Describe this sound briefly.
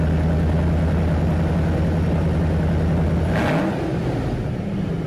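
Cold start of a 2020 Toyota Sequoia TRD Pro's 5.7-litre V8 through a Corsa cat-back exhaust, heard at the tailpipe.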